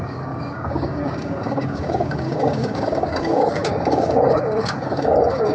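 Domestic pigeons cooing in their loft, repeated warbling coos that start about one and a half seconds in and go on through the rest.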